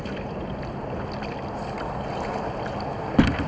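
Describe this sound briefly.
Water splashing and lapping against a kayak hull as a large red drum is held in the water alongside, with scattered knocks on the hull.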